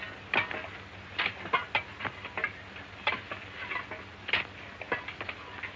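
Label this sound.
knocks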